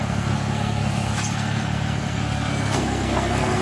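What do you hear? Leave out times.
John Deere 5310 tractor's three-cylinder diesel engine running steadily while it pulls a cultivator through the field.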